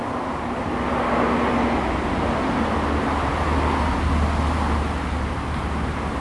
興昌村, Donghe Township - In front of a small temple
In front of a small temple, Traffic Sound, Ducks and geese, Very hot weather
Zoom H2n MS+ XY